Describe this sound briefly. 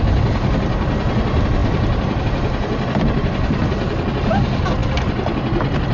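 Steady low rumble aboard a small boat at sea.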